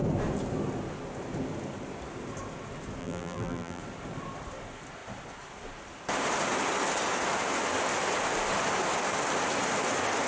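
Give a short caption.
Thunderstorm: a roll of thunder rumbles and fades under falling rain.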